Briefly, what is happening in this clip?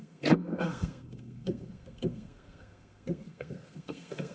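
Clicks and knocks of hand tools and metal parts being worked at the engine's crankshaft pulley during belt fitting.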